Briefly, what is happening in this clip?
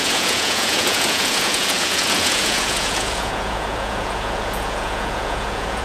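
Railway track maintenance machine working: a steady engine hum under a dense, even rushing noise.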